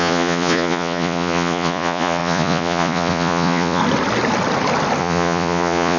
Pont en Royan la cascade blanche - leau
à 50 m de la cascade blanche l'eau poursuit son chemin au travers de branches et rochers qui tentent de lui faire obstacle
50 m from the white waterfall the water continues its way through branches and rocks that try to obstruct it